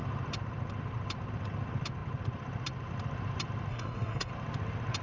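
Single-cylinder scooter engine idling while the scooter stands still, heard from the rear of the scooter. Over it comes a sharp, regular tick about every three quarters of a second.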